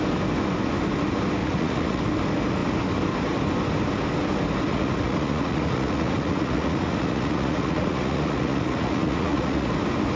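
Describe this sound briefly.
Steady jet engine and airflow noise inside the cabin of an Airbus A320-200 descending toward landing: an even, unbroken low hum with hiss above it.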